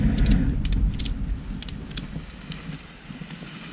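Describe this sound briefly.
Ratchet tie-down strap being cranked tight: a run of sharp, irregular clicks.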